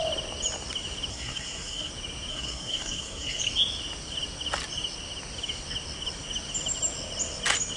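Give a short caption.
Steady, finely pulsing chirr of insects, with scattered small bird chirps and three sharp clicks spread through.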